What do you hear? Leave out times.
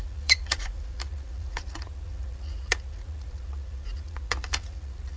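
Scattered small clicks and taps as a laptop's CPU fan cable is unplugged and the plastic fan is lifted out of the opened case, over a steady low hum.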